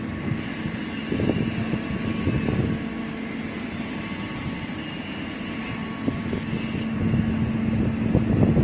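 Hydraulic boat lift machinery running during a caisson's descent: a steady mechanical hum with several constant tones, swelling a little louder now and then.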